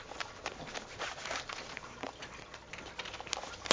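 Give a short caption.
A cat clawing and kicking a fabric kick toy on a quilted cushion: irregular scratching and rustling of claws on cloth with scattered sharp clicks.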